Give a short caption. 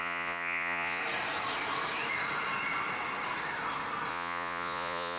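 Skateboard wheels rolling over paving stones, a steady noise from several boards moving in a line.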